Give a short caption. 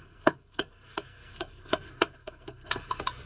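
A sharp kitchen knife cutting a baked potato gratin into portions, the blade knocking against the ceramic baking dish in a quick, irregular run of sharp clicks.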